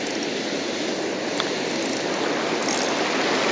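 Steady wash of breaking surf, with faint light clicking from a Trabuco Xenial 3500SW spinning reel as line is cranked in under a fish's pull.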